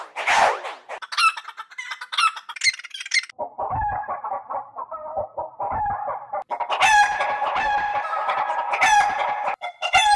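A string of digitally altered chicken clucks and rooster crows, the effect changing every few seconds: first pitched up very high, then muffled with the top cut off, then fuller clucking and crowing, then another altered version near the end.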